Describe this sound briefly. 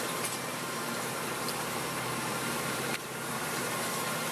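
Tractor engine running steadily under load while pulling an Elmer's six-row knife cutter through rows of red kidney beans, a continuous mechanical drone whose tone shifts a few times.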